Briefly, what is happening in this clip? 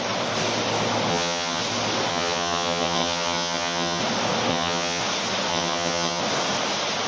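Steady rushing machinery noise with a faint low hum, from a steel coil cut-to-length line running. No distinct shear strokes stand out.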